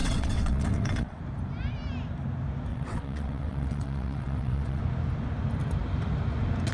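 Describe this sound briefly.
Kick scooter's wheels rolling over concrete.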